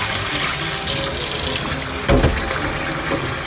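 Kitchen tap running into a stainless steel bowl of salmon roe in a sink, rinsing away the membranes and cloudy water as it overflows. The water rushes louder for a moment just after half a second in, and a single sharp knock comes about two seconds in.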